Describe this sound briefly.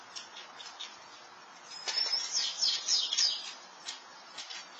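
A songbird singing.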